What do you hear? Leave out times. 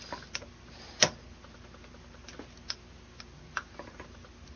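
Small metallic clicks and ticks of a hook pick and tension wrench working the pin stack of a Chubb padlock, scattered and irregular.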